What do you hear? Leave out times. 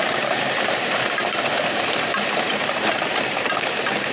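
Steady rain: an even hiss of falling rain thick with the sharp ticks of single drops striking close by, with no lull.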